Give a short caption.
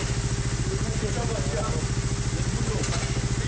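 Trial motorcycle engine idling steadily.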